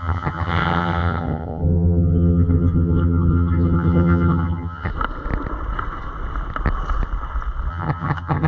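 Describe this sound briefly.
Muffled underwater sound from a camera carried by a swimming snorkeler: low rushing and sloshing of water against the housing that comes and goes.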